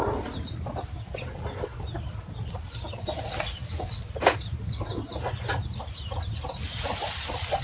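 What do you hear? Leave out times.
Chickens clucking faintly.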